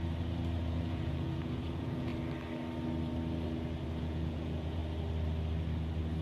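A motor running steadily: an even, low droning hum that does not change.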